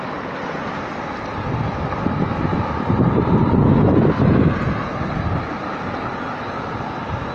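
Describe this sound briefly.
Road traffic: cars driving around a roundabout on a wet road, engines and tyres.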